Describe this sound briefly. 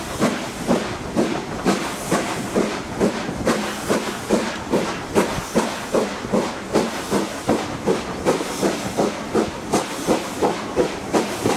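Steam locomotive working hard.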